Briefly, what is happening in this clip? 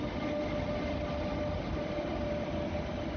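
ÖBB class 1116 Taurus electric locomotive pulling away with a train of sleeper coaches.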